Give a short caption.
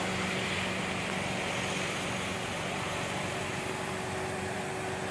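Steady vehicle drone.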